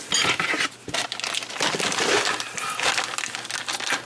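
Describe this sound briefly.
Clear plastic kit bag crinkling and rustling in uneven bursts as a sprue of plastic model parts is handled inside it, with a couple of sharp clicks.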